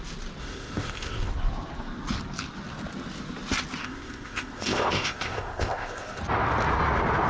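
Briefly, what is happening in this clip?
Footsteps on a dirt hiking trail.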